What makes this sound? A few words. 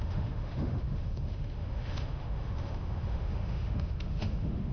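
wind noise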